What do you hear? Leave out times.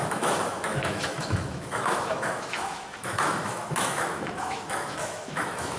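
Table tennis ball clicking quickly back and forth off the bats and the table in rallies, with short pauses between points.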